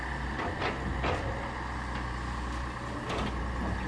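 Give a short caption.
Diesel truck engine running steadily as the tractor unit slowly pulls a lowboy trailer carrying a road roller, with a few sharp clanks.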